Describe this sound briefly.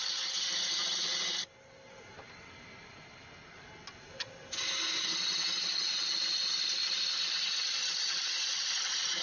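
Gouge cutting the underside of a walnut bowl spinning on a wood lathe: a loud, steady hiss of shavings peeling off. It comes in several passes, broken by three short pauses where the tool comes off the wood and only the lathe's quieter running is left.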